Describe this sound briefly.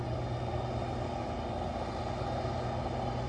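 Large rotary snow blower truck running with a steady, even engine drone while its blower cuts into deep snow and throws it aside.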